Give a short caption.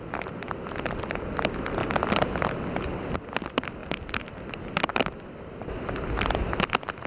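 Typhoon wind and heavy rain over a storm-tossed harbour: a dense, steady rush of wind and choppy water against the quay wall, thick with sharp crackles of rain striking. A few low thumps stand out.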